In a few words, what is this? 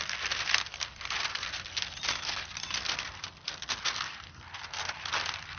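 plastic film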